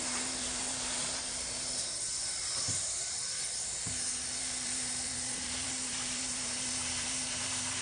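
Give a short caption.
Handheld hot-air welding gun blowing steadily while TPO roofing membrane is heat-welded: a constant hiss, with a low hum under it that drops out briefly a few times.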